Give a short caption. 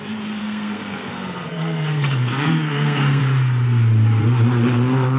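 Rally car engines at high revs on a tarmac stage, the engine note repeatedly falling and rising through braking and gear changes.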